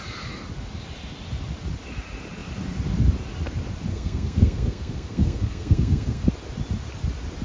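Wind buffeting the microphone: an uneven low rumble in gusts, growing stronger from about two and a half seconds in.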